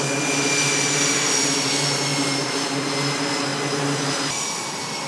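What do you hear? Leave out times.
Aircraft engine noise: a steady rushing roar with a faint high whine.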